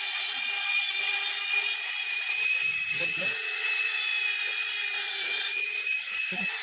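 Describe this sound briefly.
Handheld trim router cutting a lock recess into a wooden door frame.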